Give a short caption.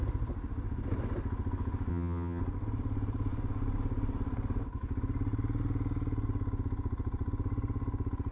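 A Royal Enfield Himalayan motorcycle's 411 cc single-cylinder engine running under way as the bike is ridden.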